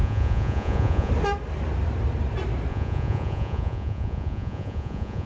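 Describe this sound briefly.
Heavy road traffic: bus and truck engines running in a steady low rumble.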